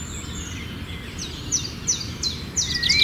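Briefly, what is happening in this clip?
Birdsong.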